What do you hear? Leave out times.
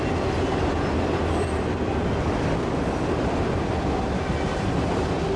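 Freight train of autorack cars rolling past at close range: a steady rumble and rattle of steel wheels on the rails, with faint squealing tones that come and go.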